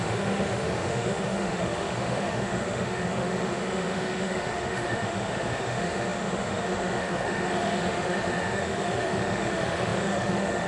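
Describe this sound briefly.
Liebherr 996 mining excavator running under load while loading a haul truck: a steady, unbroken machine drone with a held low tone.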